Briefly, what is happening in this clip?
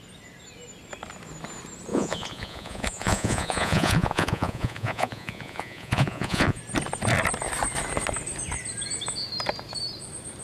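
Birds singing outdoors.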